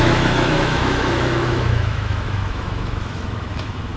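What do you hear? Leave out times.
Motor scooter engine running steadily at low speed along a narrow lane.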